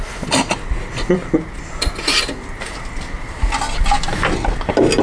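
Scattered light metallic clinks and taps at irregular intervals, from hands working a coilover and brake rotor in an open wheel well.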